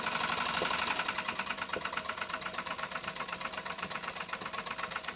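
Stuart S50 model steam engine running steadily under steam, with a fast, even beat and a slight rattle, the sign that its lubricating oil is a bit on the thin side.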